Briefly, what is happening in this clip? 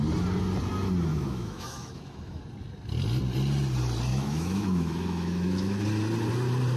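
Off-road 4x4's engine revved hard again and again, pitch rising and falling about a dozen times, as the vehicle struggles stuck in a deep mud hole with its mud tyres spinning and throwing mud.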